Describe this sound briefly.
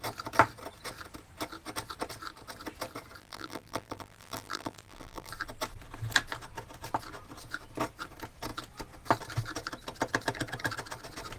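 Steel chisel paring and levering waste out of a mortise in a wooden beam: scraping and crunching of wood fibres.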